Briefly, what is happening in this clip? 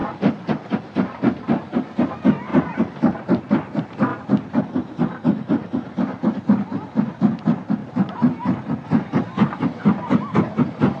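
LMS Stanier Black Five 4-6-0 steam locomotive No. 5407 working a passenger train, its exhaust chuffing in a rapid, even beat.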